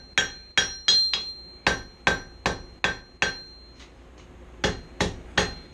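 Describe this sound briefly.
Hand hammer striking hot steel on an anvil, drawing out forged fork tines.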